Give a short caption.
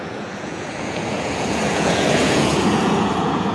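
A vehicle passing by.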